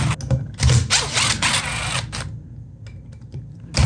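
Cordless drill running in short bursts, backing out the screws that hold the bottom onto a Hitachi NV45AB2 coil roofing nailer's housing, with clicks of handling between. There is a pause of about a second and a half before a last short burst near the end.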